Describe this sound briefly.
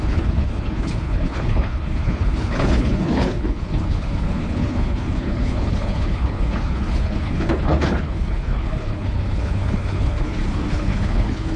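Komatsu PC220LC hydraulic excavator running under load, its diesel engine and hydraulics giving a steady low rumble with whining tones that shift in pitch. About five loud scraping knocks come through it as the bucket digs into the broken concrete and dirt.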